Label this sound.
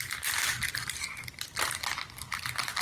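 candy wrapper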